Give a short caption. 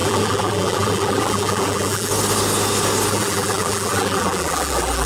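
Truck-mounted borewell drilling rig's engine running steadily.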